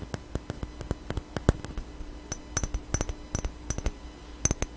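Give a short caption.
Fast, irregular finger tapping on a clear bottle held close to the microphone.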